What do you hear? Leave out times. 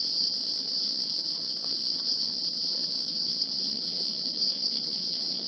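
Insects chirring steadily, a high-pitched rapidly pulsing drone, over a low hum.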